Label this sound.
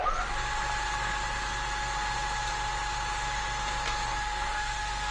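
milling machine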